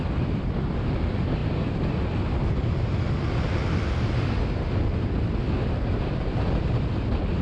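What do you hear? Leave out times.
Steady wind rush buffeting the microphone on a moving Kymco KRV 180 scooter, with the scooter's engine running underneath.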